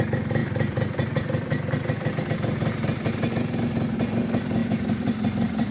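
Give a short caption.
Yamaha F1ZR's two-stroke single-cylinder engine running steadily, with little change in speed, through an opened-up "belahan" aftermarket exhaust, giving a crisp, rapid popping exhaust note.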